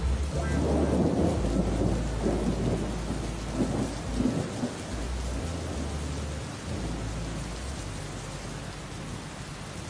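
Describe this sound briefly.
Steady rain falling, with thunder rumbling in two long rolls.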